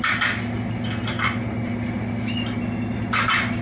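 Caged canaries giving a few short, harsh squawks and chirps, loudest about a third of a second in and again near the end, over a steady low hum.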